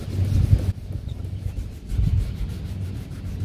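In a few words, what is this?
rubbing cloth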